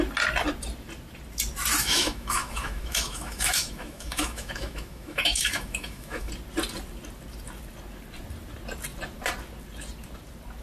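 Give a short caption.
Close-miked eating sounds from a meal of chewy whelk with bibim noodles and crisp water parsley pancake: steady chewing with many small wet mouth clicks.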